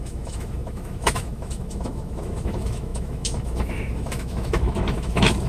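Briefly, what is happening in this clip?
Steady low hum of an SUV's engine heard from inside its rear cargo area.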